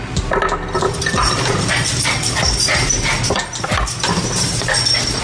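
A poodle whimpering and yipping excitedly as it waits for a treat, over repeated clinks and knocks of a ceramic treat jar's lid being lifted and set back.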